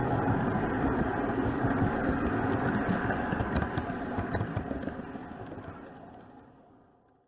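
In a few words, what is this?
model train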